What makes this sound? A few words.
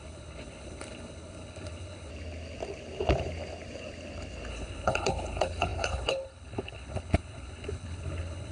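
air rifle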